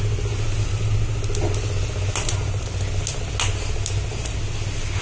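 Cooking oil poured from a plastic bottle into a hot pan, with a few sharp ticks scattered through over a low steady hum.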